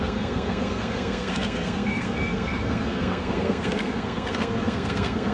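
Union Pacific 3985, a four-cylinder 4-6-6-4 Challenger steam locomotive, working a train across a bridge at a distance: a steady rumble of exhaust and running gear, with a few brief sharp knocks in the second half.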